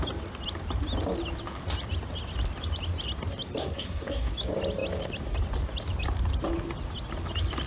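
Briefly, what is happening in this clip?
A brood of ducklings and chicks peeping faintly and continually as they feed, with many quick high peeps overlapping, over a steady low rumble.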